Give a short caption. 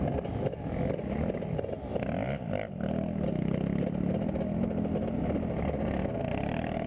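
Husqvarna TE 250 enduro motorcycle engine running close to the microphone, its revs rising and falling as it is ridden over a dirt trail.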